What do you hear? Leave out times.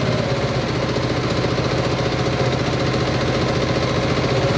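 Multi-needle computerized embroidery machine running steadily while stitching.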